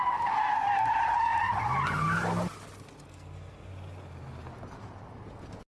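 Car tyres squealing in a hard braking skid for nearly three seconds, the pitch dipping and then rising before it stops suddenly. After that comes a lower, steady rumble of road and engine noise.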